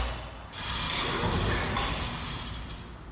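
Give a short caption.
Overhead electric chain hoist lifting an aluminum boat hull.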